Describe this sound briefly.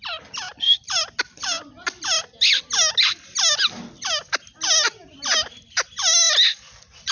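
Female grey francolin calling.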